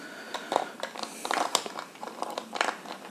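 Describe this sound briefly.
Glass of pomegranate juice being handled close to the microphone.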